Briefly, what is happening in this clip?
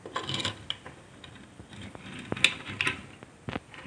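Majorette die-cast metal toy cars handled on a wooden tabletop: scattered light clicks, knocks and scrapes as they are turned over, set down and moved about.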